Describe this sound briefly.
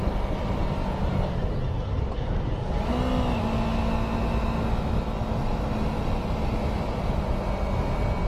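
Yamaha YZF-R3's 321 cc parallel-twin engine running at a steady cruise, heard from the rider's seat with wind noise.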